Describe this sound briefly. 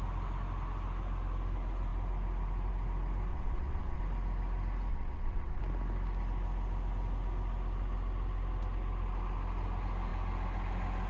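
Hino 7.6 L diesel engine idling steadily, with an even low hum.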